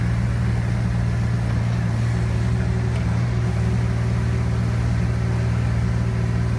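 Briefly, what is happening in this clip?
Mini excavator's Yanmar diesel engine running at a steady speed with a constant low drone while the arm and bucket dig into soil.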